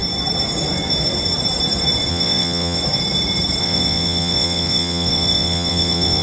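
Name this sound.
baggage carousel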